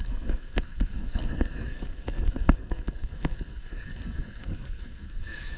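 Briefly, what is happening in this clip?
Skis running and scraping over groomed snow, with wind rumbling on the microphone.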